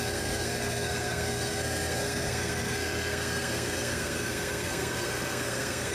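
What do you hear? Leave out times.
Electrolux 7500 BTU window air conditioner, built by Sanyo in 1997, running with a steady mechanical hum and a rush of fan air.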